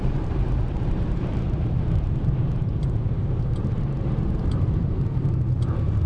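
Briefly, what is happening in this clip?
Nissan GT-R R35's twin-turbo V6 with a Nismo titanium exhaust, heard from inside the cabin at track speed over heavy road rumble.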